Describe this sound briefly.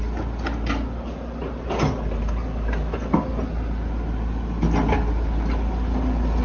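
Caterpillar tracked excavator's diesel engine running steadily under load as the hydraulics work the boom and bucket, the pitch shifting briefly now and then as the arm moves. Repeated sharp knocks and clanks from the bucket and arm as it dumps and digs soil.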